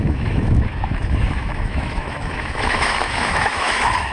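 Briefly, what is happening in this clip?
Mountain bike riding down a dirt trail.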